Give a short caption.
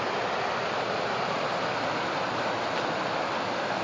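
Creek water rushing steadily over and between stone stepping stones, a constant white-water hiss.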